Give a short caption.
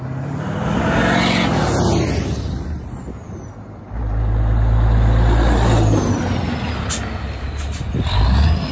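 Diesel truck engines revving and accelerating hard, their pitch climbing and dropping through gear changes in several runs.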